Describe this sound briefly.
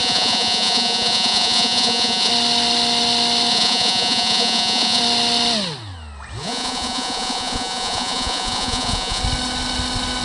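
Two salvaged quadcopter motors spinning propellers on a homemade RC airboat: a loud steady whine that steps up and down in pitch as the throttle changes.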